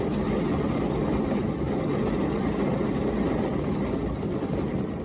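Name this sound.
rain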